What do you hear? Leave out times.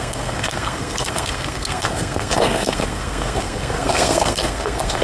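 Close-miked eating sounds: people biting into and chewing bread rolls dipped in curry, heard as scattered short crunches and mouth clicks.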